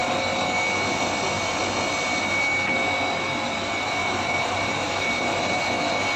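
Air-conditioning unit running with its compressor, which had not been starting, now back on: a steady mechanical whir with a thin, steady high whine over it.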